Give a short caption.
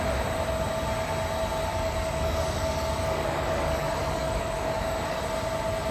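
Union Series #5 roller coater and its powered belt conveyor running: a steady mechanical hum with a constant whine on top.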